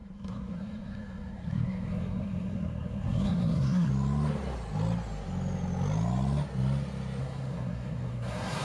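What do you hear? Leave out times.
Toyota 4x4 trial truck's engine revving in repeated surges, the pitch climbing and dropping as it works over the slippery track.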